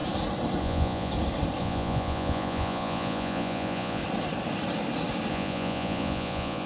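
Shrimp, scallops and asparagus sizzling in a skillet on a propane camp stove, a steady hiss over a constant low rumble.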